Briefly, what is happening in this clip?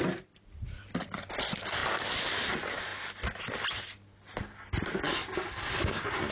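Styrofoam packing blocks being handled and pulled out of a cardboard box: irregular rubbing and scraping.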